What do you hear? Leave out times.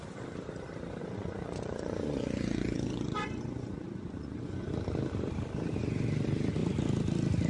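Road traffic going past.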